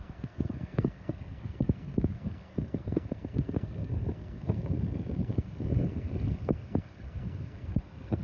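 Wind buffeting an exposed microphone: an uneven low rumble with frequent irregular thumps.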